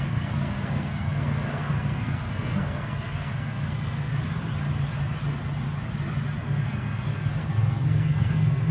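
Steady low rumble that grows somewhat louder near the end, with a few faint high chirps about seven seconds in.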